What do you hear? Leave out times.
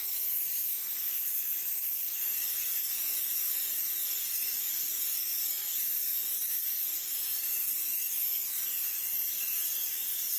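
Small metal hex nuts clinking and rattling as they are handled and set around a rubber mold.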